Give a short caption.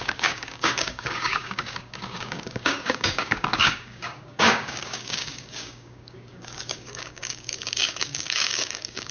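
Foil wrappers of 2017 Topps Chrome baseball card packs being torn open and crinkled, pack after pack, in irregular bursts with short pauses between.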